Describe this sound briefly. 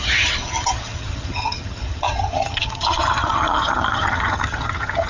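Metal lid clinking as it comes off a small camping pot, a few light knocks of metal on metal.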